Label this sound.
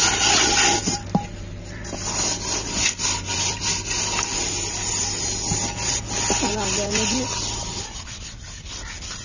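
pot rubbing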